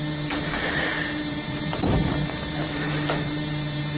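Steady low electrical hum, with a few short clicks, the sharpest about two seconds in.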